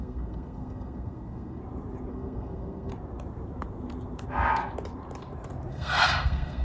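Two short bird calls about a second and a half apart, the second louder, over a low steady outdoor background.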